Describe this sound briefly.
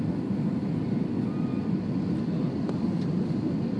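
Steady cabin noise of an Airbus A321 on its landing approach, heard inside the passenger cabin: a low, even rumble of engines and rushing air with faint steady whining tones above it.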